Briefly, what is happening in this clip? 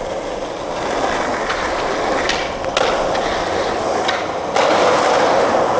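Skateboard wheels rolling on pavement.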